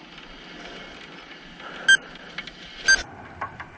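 Three short, high beeps about a second apart, over faint steady background noise.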